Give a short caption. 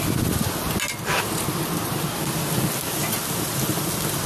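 Stuffed jalapeño poppers sizzling on the hot grate of a kamado grill over a live fire.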